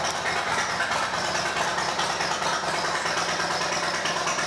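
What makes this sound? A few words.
motorcycle engine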